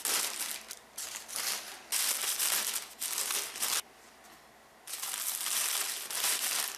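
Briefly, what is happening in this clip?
Thin paper burger wrappers rustling and crinkling in irregular bursts as cheeseburgers are unwrapped by hand.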